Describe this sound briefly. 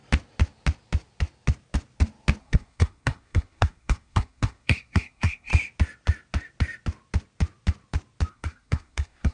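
Hands striking a person's back in rapid percussive massage (tapotement).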